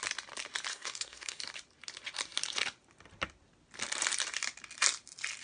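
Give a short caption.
Foil wrapper of a Pokémon card booster pack being torn open and crinkled in the hands. The crackling comes in spells.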